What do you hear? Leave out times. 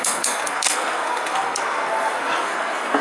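Hair-cutting scissors snipping through hair in short, sharp cuts.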